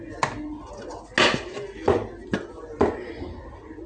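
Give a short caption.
Plastic measuring cups tapping and knocking against the rims of a plastic jar and bowl while flour is scooped and tipped: about six sharp taps at uneven intervals.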